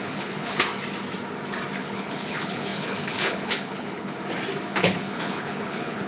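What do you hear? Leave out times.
A filleting knife working through a flathead on a plastic cutting board, giving a few sharp clicks and knocks of the blade, over a steady rushing background noise with a low hum.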